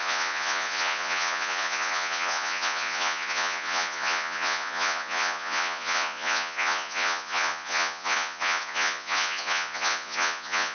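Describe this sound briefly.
A theatre audience applauding.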